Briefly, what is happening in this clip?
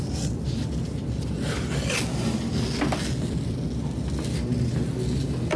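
White athletic tape being pulled off the roll, torn into strips and laid around an ankle.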